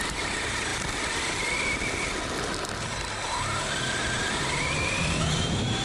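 Arrma Big Rock V3 RC truck driving over rough asphalt, heard through its onboard camera, with dense tyre and rattle noise. The electric drivetrain's whine climbs steadily in pitch from about three seconds in as the truck speeds up. The sound starts after a split second of silence.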